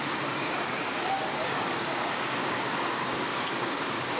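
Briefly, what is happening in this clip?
Steady street traffic noise from vehicle engines, with faint voices of people in the background.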